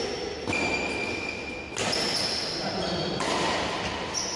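Badminton rally in a large hall: three sharp racket hits on the shuttlecock, about a half, one and a half and three seconds in, each followed by a brief high ringing.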